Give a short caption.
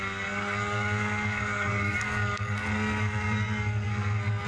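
Old Polaris 450cc two-stroke snowmobile engine running under way.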